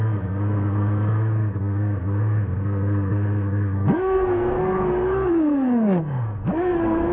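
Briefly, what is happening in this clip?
Losi nitro RC buggy's small glow-fuel engine idling steadily.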